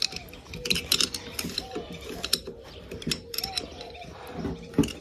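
Light metallic clicks and knocks of tractor PTO clutch parts being handled and set down during disassembly, with a louder knock near the end.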